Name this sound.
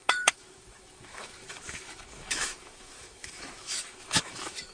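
metal tool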